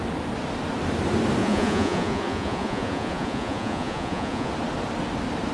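Steady industrial drone of a factory floor: even noise with a faint low hum under it, swelling slightly about a second in.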